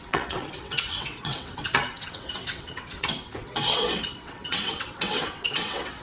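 Spoon and chopsticks clinking and scraping against ceramic bowls in short, irregular taps, with chewing and slurping of soup.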